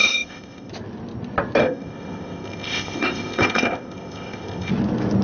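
Steel hand tools and the ball-joint press clinking against each other: a ringing metallic clank at the start that dies away within about half a second, then a sharp clink about one and a half seconds in and a few more around three to three and a half seconds in.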